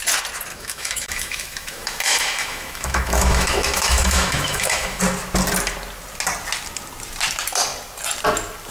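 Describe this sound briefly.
A bunch of keys jangling and clicking in the lock of a wooden front door as it is unlocked and opened.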